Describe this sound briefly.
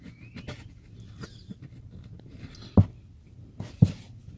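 Handling noise of fingers fitting a small plastic screw into a car's cabin-filter cover: scattered light clicks and rustles.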